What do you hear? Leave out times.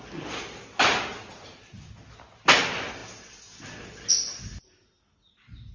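Knocks and clatter from a man climbing onto a metal scaffold.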